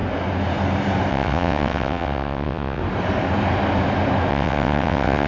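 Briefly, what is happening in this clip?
Demolition excavator's diesel engine running steadily, a low even drone with no crushing or impacts heard.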